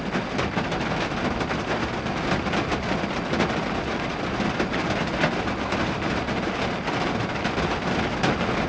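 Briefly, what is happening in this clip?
Steady rain hitting a vehicle's metal roof and glass, heard from inside the cabin: a dense, even patter of drop hits, with a few louder single drops standing out.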